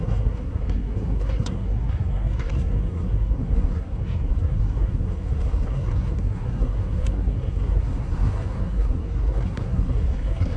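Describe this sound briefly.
Steady low rumble with a constant hum, typical of a boat engine running out on the harbour, with scattered faint ticks over it.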